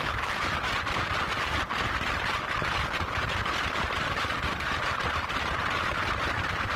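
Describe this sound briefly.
Steady wind rush over the microphone with the low drone of a motorcycle engine underneath, riding at road speed.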